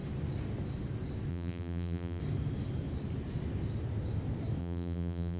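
Crickets chirping: one with a steady chirp about four times a second, another higher-pitched in longer trills, over a low steady rumble.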